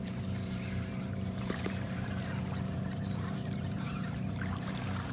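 A boat motor running steadily with a low, even hum.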